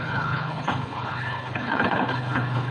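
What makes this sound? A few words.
rooster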